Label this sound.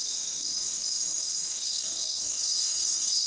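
insects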